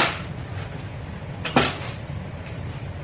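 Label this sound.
power drill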